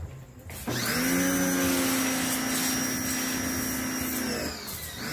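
Electric pressure washer (jet wash) motor and pump starting about half a second in with a quick rising whine, running steadily for a few seconds, then winding down and starting again near the end. The trigger on the spray gun is being let go and pressed again, so the machine keeps stopping and starting.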